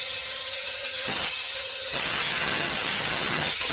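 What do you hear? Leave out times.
A few light clicks and taps.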